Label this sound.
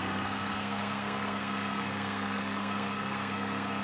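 car engine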